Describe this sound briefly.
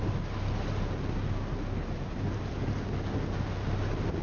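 Wind buffeting the microphone on a moving boat, with a steady low drone and the rush of water beneath it.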